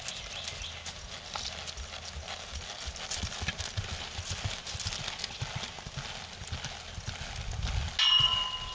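Ridden horse's hooves thudding on soft dirt in an uneven clip-clop. About seven and a half seconds in there is a single sharp metallic clang that rings for about a second, the loudest sound here.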